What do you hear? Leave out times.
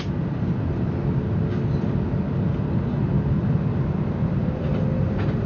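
Running noise heard from inside a W7 series Shinkansen passenger car: a steady low rumble of the wheels on the rails.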